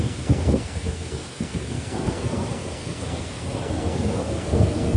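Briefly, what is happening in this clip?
Rain falling steadily through a long roll of thunder.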